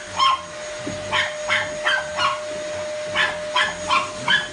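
A dog barking in quick, repeated barks at a running upright vacuum cleaner. The vacuum's motor whines steadily underneath, and the barks come two to three half a second in runs with short pauses.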